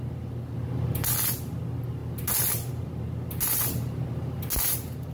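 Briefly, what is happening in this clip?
MIG welder arc at about 200 amps and a high wire feed, depositing weld to fill a steel sprocket's bore.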